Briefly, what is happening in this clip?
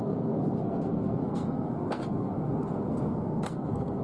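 Steady in-flight cabin noise of an Airbus A350-900, a constant rush of airflow and engine rumble.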